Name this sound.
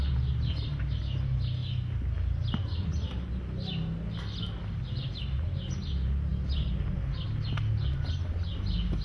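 bird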